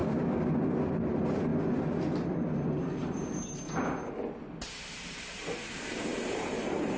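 Shin-Keisei car 252, a nose-suspended-motor (tsurikake) electric train, running along the track: its dense rumbling running noise dies away over the first few seconds. A knock comes about four seconds in, and then a steady hiss begins suddenly.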